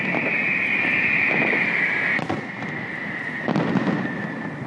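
Aerial fireworks going off with sharp bangs, the sharpest about two and a half seconds in and a close pair near four seconds, with fainter ones between. Under them runs a steady high-pitched hiss that drops in level about two and a half seconds in.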